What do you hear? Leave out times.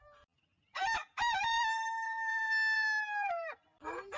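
Roosters crowing one after another, about ten long crows from different birds, each a loud pitched call, separated by short gaps and abrupt cuts.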